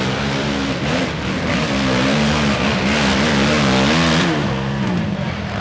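Racing quad (ATV) engine revving up and down over and over, the pitch swinging rapidly, as it claws up a steep loose-dirt hill with its rear tyres spinning and throwing dirt.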